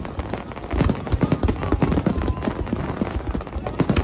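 Fireworks display going off: a rapid, continuous barrage of sharp overlapping bangs and crackles, many a second.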